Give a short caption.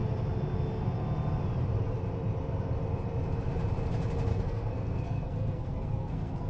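MAN NL 223 city bus heard from inside the cabin: its diesel engine and Voith automatic gearbox run under way.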